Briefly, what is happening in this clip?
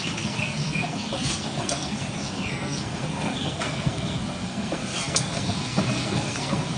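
Birds chirping.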